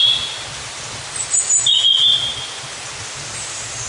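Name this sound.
songbird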